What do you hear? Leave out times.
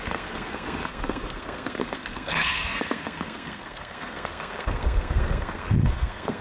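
Steady rain falling, with many fine drops pattering.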